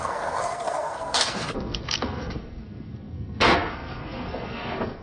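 Skateboard wheels rolling on concrete, with sharp clacks of the board. The loudest comes about three and a half seconds in as the board lands on a metal rail for a 50-50 grind, and another comes shortly before the end as it lands back on the ground.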